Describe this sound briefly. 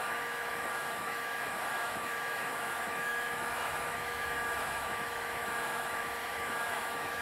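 Handheld electric heat gun running steadily: a constant rush of blown air with a faint, steady motor whine.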